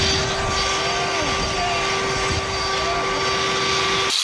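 A steady, even hum from a small motor over heavy wind rumble on the microphone, cutting off abruptly shortly before the end.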